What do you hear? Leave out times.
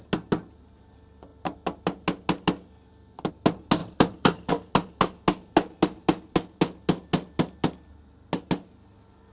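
Glazing mallet knocking uPVC glazing beads into a door frame to clip them home: short runs of quick taps.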